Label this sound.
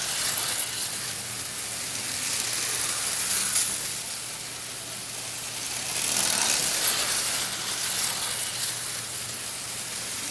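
toy train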